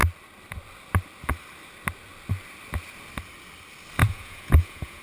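Paddle raft running a whitewater rapid: a steady rush of water with sharp, uneven thumps about twice a second, the loudest near the end, from paddle strokes and waves hitting the raft.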